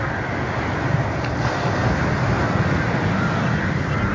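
Surf washing up a sandy beach: a steady, low rush of breaking waves.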